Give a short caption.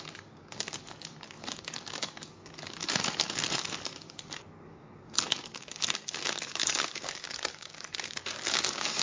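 Foil-lined Cheetos snack bag crinkling in bursts as hands handle it and tear it open.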